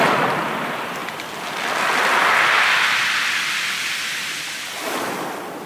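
Small waves breaking and washing up a pebble beach, each wash hissing in and draining back. One wash is fading at the start, the next swells up about two seconds in and peaks near three, and a weaker one follows just after five seconds.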